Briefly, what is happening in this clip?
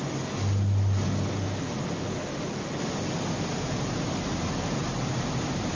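Tammermatic RoboJet tunnel car wash running: a steady rush of water spray and machinery noise.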